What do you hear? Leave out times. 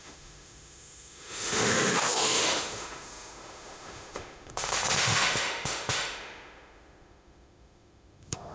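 Firework rockets going off: several rushing hisses with sharp cracks.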